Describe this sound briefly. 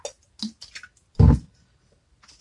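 Close-miked eating of boiled shrimp: scattered crackles of shell and wet mouth clicks while chewing.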